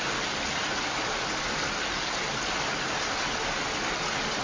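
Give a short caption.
Steady rain, an even hiss that holds unchanged throughout.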